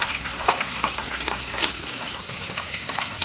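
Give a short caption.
Breaded chicken cutlet deep-frying in hot oil in a small frying pan, a dense, continuous crackle and sizzle full of sharp pops, while it is turned over with tongs.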